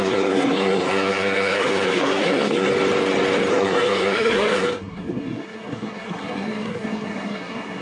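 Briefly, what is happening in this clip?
A boat motor running steadily with a humming whine.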